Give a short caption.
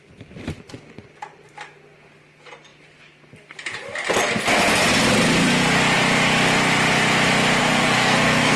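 Craftsman portable generator: a few knocks and clicks as it is handled.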